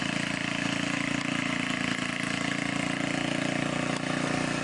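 Small gasoline engine of a walk-behind garden tiller running steadily as it works through the soil. It cuts off suddenly near the end.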